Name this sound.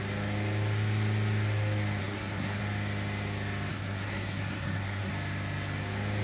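car engine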